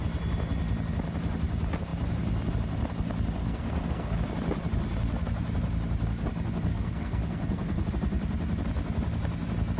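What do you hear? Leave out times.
Bell UH-1 Huey helicopter running steady and loud from inside its open cabin, the two-bladed main rotor beating over the turbine, as it descends to land.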